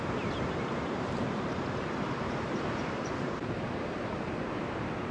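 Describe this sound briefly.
Ocean surf washing onto a beach, a steady rushing wash of waves.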